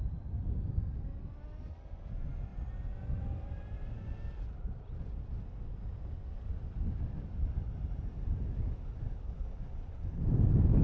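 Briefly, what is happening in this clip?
Suzuki GSX1400 inline-four motorcycle pulling away.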